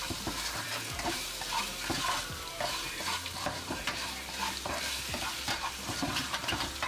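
Fried tofu cubes and sliced onion sizzling in oil in a non-stick wok, stir-fried with a plastic spatula that scrapes and taps against the pan again and again.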